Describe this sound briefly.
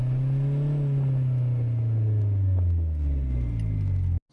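Turbocharged Honda Prelude engine heard from inside the car, pulling hard down a drag strip.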